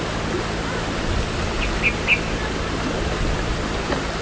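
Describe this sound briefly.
Steady outdoor noise around a small wood cooking fire.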